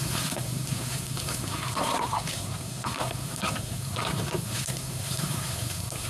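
Scattered light clicks and knocks of footsteps and of things handled at a metal chair as someone walks up and sits down, over a steady low hum.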